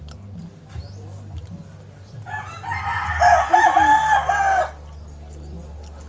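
A rooster crows once, starting about two and a half seconds in. The crow lasts about two seconds and has several rising-and-falling syllables. A low steady hum runs underneath.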